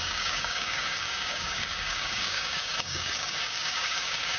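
Raw chicken legs sizzling in hot oil and onion masala in a nonstick wok. The sizzle starts suddenly as the pieces go into the pan, then holds steady.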